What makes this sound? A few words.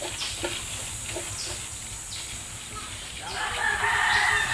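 rooster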